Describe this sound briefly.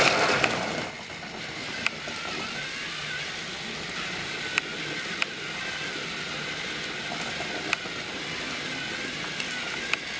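Battery-powered Trackmaster toy train motors whirring on plastic track.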